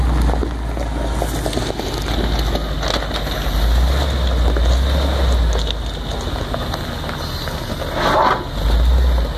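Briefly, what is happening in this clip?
Lifted Chevrolet pickup truck's engine running at low speed as it crawls over gravel mounds, its big off-road tyres crunching and crackling on loose stones.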